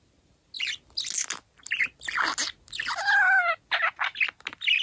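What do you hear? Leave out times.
Budgerigar chattering and warbling in quick bursts with pitch glides, its mimicked phrases "serotēpu", "Kii-chan", "chawanmushi" and "let's go" run into the chatter.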